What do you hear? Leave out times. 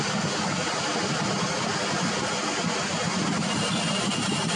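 Steady hissing background noise with no clear events in it.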